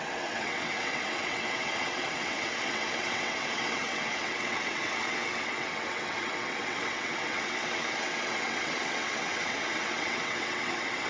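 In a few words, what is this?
hair dryer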